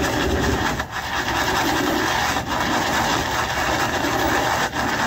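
Semogue Owners Club shaving brush, freshly slung out and damp, swirling and scrubbing against shaving soap in a bowl: a steady, soft scratchy brushing as the lather is started from a dry paste.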